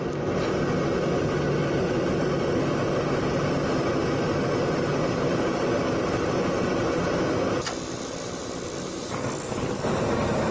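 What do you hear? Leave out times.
Gas burners of a Lennox GCS16 rooftop unit lit and burning with a steady rushing roar, the flame holding, a good sound.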